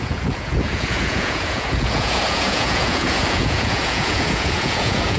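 Small waves washing in over the stones and seaweed at the water's edge, with wind buffeting the microphone. About one and a half seconds in, the hiss of the wash grows louder.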